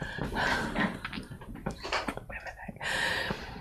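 A woman's quiet breathing and faint, half-voiced murmuring, with a longer breathy exhale about three seconds in.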